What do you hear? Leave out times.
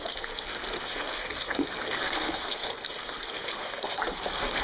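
Water trickling and dripping around a kayak on a river, with three dull knocks.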